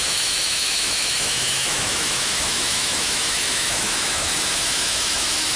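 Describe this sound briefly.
Harsh noise wall: a loud, dense, unchanging wall of static.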